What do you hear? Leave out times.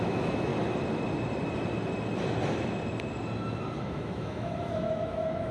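New York City Subway R160 train pulling into an underground station.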